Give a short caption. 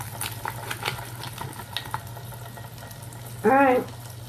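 Flat soda in a glass fizzing and crackling with scattered small pops as Warheads sour candy goes into it.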